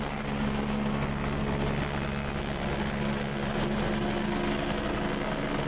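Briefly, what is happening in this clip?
AgustaWestland AW109 twin-engine helicopter lifting off and climbing away: a steady rotor and turbine drone that slowly fades as it gains height.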